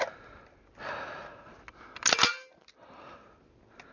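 Metallic clacks from a Typhoon F12 12-gauge shotgun's action being handled while the gun is cleared: a light click near the start, then a sharp metal clack with a brief ring a little past two seconds in.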